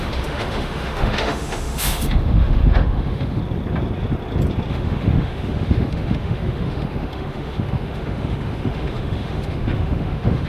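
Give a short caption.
Semi truck running with a steady low rumble, broken by several short hisses of air from the air brakes.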